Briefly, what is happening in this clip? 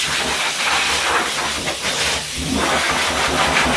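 High-velocity dog grooming dryer blasting air through its hose onto a damp coat.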